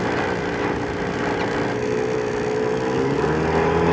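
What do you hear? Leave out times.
Small outboard motor on an open boat running.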